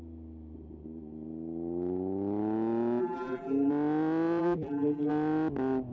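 Triumph Speed Triple 1050 RS inline-three engine through a Mivv exhaust with the dB killer removed, pulling hard with a rising note, with two quickshifter upshifts about a second apart, each a brief cut and drop in pitch. Near the end the throttle eases and the note settles lower and quieter.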